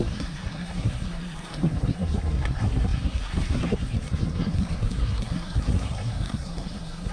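Wind rumbling on the microphone and water slapping against a small boat's hull at sea: a loud, uneven low rumble broken by many small irregular knocks.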